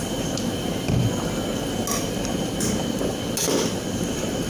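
A few separate clinks and knocks of a cooking utensil against a pot, the loudest about three and a half seconds in.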